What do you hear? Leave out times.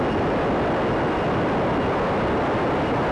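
Onboard sound of a Parkzone Stryker electric RC flying wing in flight: a steady rush of wind and propeller noise.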